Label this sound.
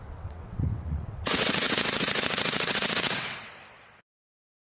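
machine gun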